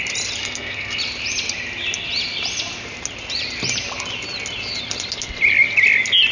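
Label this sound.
songbird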